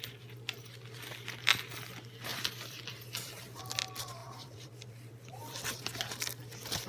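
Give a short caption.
Black fabric neck travel wallet being handled: fabric rustling with scattered small clicks, irregular throughout, over a steady low hum.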